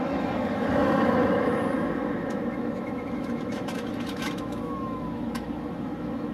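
Steady motor-vehicle engine hum with road noise, swelling about a second in, with a few sharp clicks in the second half.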